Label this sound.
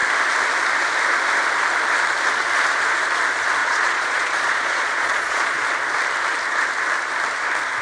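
applause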